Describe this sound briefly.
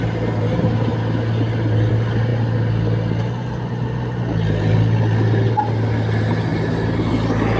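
Diesel engine of a small Komatsu D20P crawler bulldozer running steadily under load as it pushes soil.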